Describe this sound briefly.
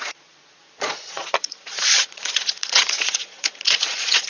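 Plastic bubble wrap and small cardboard boxes being unwrapped and handled: crinkling and rustling in irregular bursts, with a few quiet pauses.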